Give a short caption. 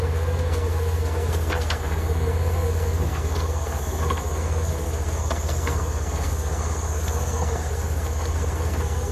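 Vehicle engine running, heard from inside the cab as a loud, steady low hum whose note shifts a few times, with a few sharp knocks or rattles.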